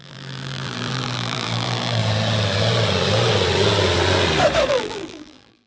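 Light limited super stock pulling tractor's diesel engine at full throttle, growing steadily louder, then dropping in pitch near the end and fading out quickly.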